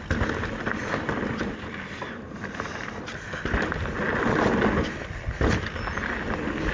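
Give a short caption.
Mountain bike riding down a dirt trail: tyres rolling over the ground with repeated bumps and knocks from the bike, and wind buffeting the microphone.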